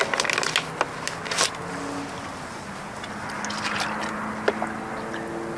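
A dog lapping water, with a quick run of wet laps for about two seconds, then quieter with a faint steady low hum and a single click about four and a half seconds in.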